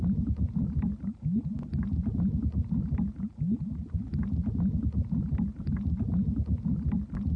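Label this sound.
bubbling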